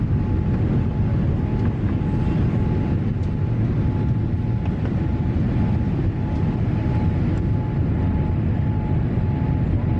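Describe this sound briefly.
Boeing 787-8 cabin noise during the climb-out: a steady low rumble of the jet engines and airflow.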